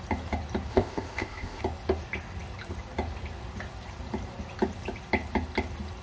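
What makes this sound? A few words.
frying oil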